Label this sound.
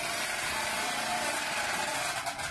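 motorcycle engine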